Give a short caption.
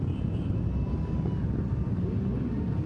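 A long procession of motorcycles, mostly cruisers and touring bikes, riding past in a steady stream, their engines making a continuous low rumble with occasional revs rising and falling.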